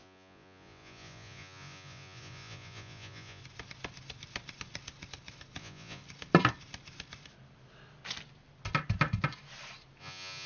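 Flour being sifted through a round hand sieve: a fast, steady run of light taps and patter as the sieve is shaken. About six and a half seconds in there is one sharp knock, then a cluster of knocks and a short hiss near the end.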